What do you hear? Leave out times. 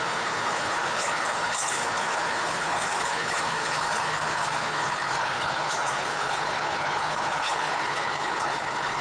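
John Deere tractor's diesel engine working steadily under load while pulling a disc implement through the ground, growing louder as it comes closer.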